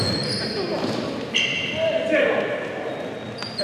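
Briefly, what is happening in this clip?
Basketball game sounds echoing in a gymnasium: a ball bouncing on the hardwood floor in repeated sharp knocks, short high sneaker squeaks, and indistinct shouts from players.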